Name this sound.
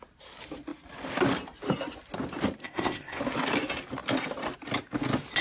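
metal offcuts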